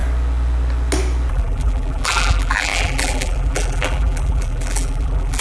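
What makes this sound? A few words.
desk handling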